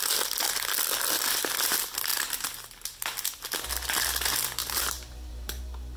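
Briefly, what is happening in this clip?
Clear plastic bag of packeted diamond-painting drills crinkling and rustling as it is handled and rolled over.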